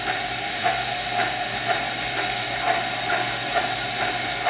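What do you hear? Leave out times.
HO-scale model ore train rolling past on the layout.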